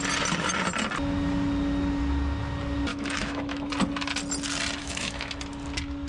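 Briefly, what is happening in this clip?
Steel tow chains clinking and clanking against the aluminium flatbed deck as they are hooked on, in many short sharp hits. Under them runs the steady hum of the idling rollback tow truck.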